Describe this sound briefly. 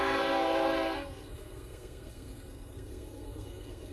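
Distant freight locomotive horn.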